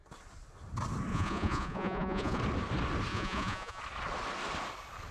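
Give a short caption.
Skis sliding and scraping down a steep spring-snow slope at speed, with wind buffeting the camera's microphone.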